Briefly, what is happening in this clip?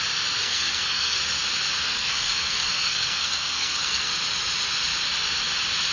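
Pressurized gas venting straight up into the air as a white vapour plume.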